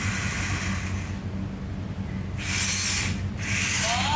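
Small servo motors of a Robi humanoid robot whirring in two short bursts as it does push-ups, the second with a rising whine near the end.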